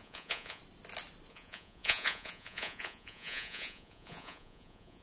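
Hands handling small jewelry pieces and their packaging: an irregular run of sharp clicks and rustles, busiest in the middle, with a short rustle about three and a half seconds in.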